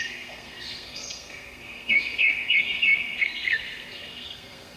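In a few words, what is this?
bird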